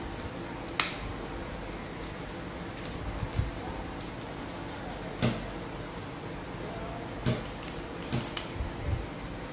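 Scattered clicks and light knocks of a mini Bluetooth keyboard's plastic case and circuit board being handled, the sharpest about half a second in and a small cluster near the end, over a steady low hum.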